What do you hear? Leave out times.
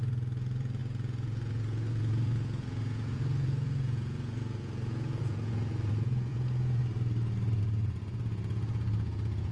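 Honda TRX300 FourTrax ATV's single-cylinder four-stroke engine running as the quad is ridden around, its note rising and falling a little with the throttle.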